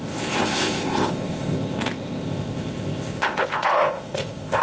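Things being moved about and set down on a wooden tabletop: a brief rustle, a single click, then a run of sharp knocks and clatters, the loudest about four seconds in.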